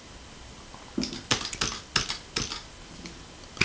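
Computer keyboard keys clicking: a short run of separate keystrokes starting about a second in.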